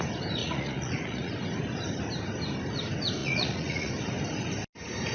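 Outdoor rural ambience with a bird giving a quick run of about six short, falling chirps, about one to three and a half seconds in. The sound cuts out for an instant just before the five-second mark.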